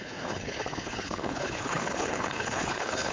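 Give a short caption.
Zipline trolley pulleys running along the steel cable with wind rushing past the microphone: a whir that grows louder as the rider picks up speed.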